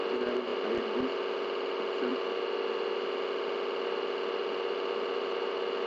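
Steady electrical hum with hiss from the recording, with a few faint brief sounds about half a second in.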